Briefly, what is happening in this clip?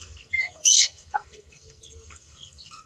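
Hand-fed nestling bird giving repeated raspy food-begging calls in short bursts while it takes formula from a feeding syringe.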